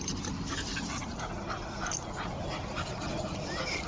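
Dog sniffing at the grass close to the microphone: a run of short, quick sniffs.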